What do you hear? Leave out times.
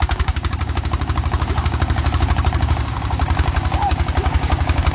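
Single-cylinder diesel engine of a công nông farm vehicle running hard under load, with a rapid even chug, as the vehicle strains with its wheels stuck in mud.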